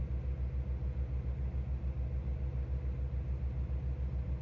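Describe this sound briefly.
John Deere tractor's diesel engine running, heard from inside the cab.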